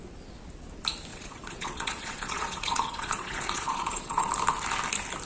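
Water poured from a glass kettle into a small cloth coffee filter, splashing onto the grounds while coffee trickles through into the mug below. The pouring starts about half a second in and carries on steadily.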